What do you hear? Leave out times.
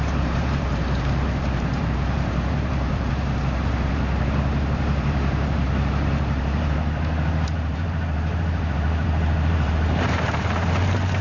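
Railway snow blower's heavy engine droning steadily as it churns through hard-packed snow, over a hiss of snow being cut and thrown.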